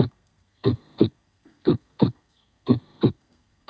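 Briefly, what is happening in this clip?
Normal heart sounds.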